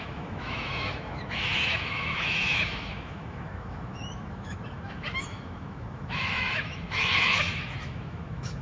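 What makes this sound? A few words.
lorikeet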